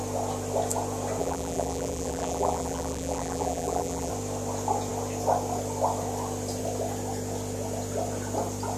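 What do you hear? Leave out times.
Aquarium air line or filter gurgling, with irregular small bubbling pops over a steady electric hum from the pump.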